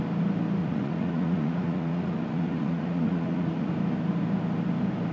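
American Beauty 10505 resistance soldering unit humming steadily under power: current flows through the large plier electrodes clamped on a board standoff, heating it to melt the preformed solder rings.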